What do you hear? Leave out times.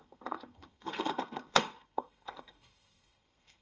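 Small plastic drawer of a Barbie Style Ultimate Closet toy being handled: scraping and clicking as it is slid and items are put in.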